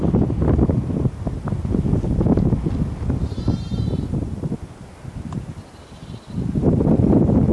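Wind buffeting the microphone, with one short, high-pitched lamb bleat about halfway through.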